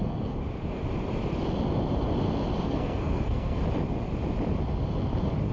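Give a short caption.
Wind rushing over the microphone of a camera carried by a paraglider in flight.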